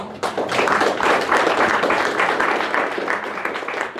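Audience applauding: many hands clapping together, starting just as the talk ends and thinning slightly near the end.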